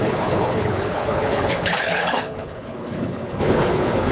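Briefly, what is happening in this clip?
Hot oil sizzling and bubbling hard in a large iron kadai as batter-coated cauliflower florets (gobi 65) deep-fry, with clinks of a metal spider strainer against the pan.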